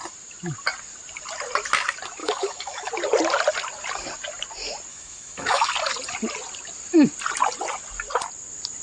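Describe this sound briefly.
Shallow river water splashing and sloshing as hands feel through the riverbed for freshwater mussels.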